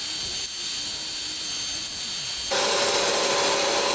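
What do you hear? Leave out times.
CNC milling spindle running and an end mill cutting slots into a plate: a loud steady whine over grinding cutting noise.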